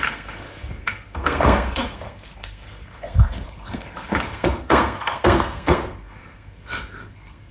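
Scattered knocks and taps: one sharp knock at the start, then faint short taps and clicks every second or so.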